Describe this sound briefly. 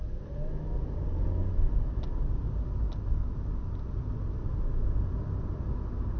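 Road and engine noise inside a moving Volkswagen Polo, picked up by the dashcam's built-in microphone: a steady low rumble.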